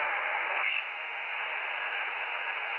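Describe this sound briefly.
Icom IC-725 HF transceiver's loudspeaker hissing with band noise in LSB as its tuning dial is swept across the 40-metre band.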